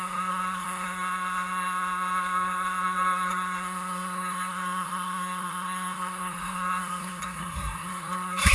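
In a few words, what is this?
electrical hum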